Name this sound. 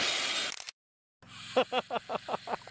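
snake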